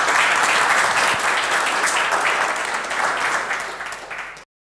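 Audience applauding, easing off a little before cutting off suddenly near the end.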